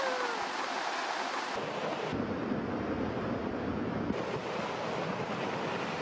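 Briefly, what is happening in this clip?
Rockfall on a mountain cliff: a steady rushing noise as rock and debris pour down the slope.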